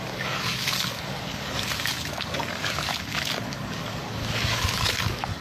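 Hands sloshing and squeezing crumbled concrete in a shallow plastic tub of muddy water, with irregular splashes and small crackles.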